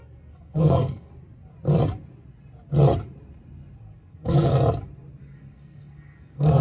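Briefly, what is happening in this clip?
White lion roaring.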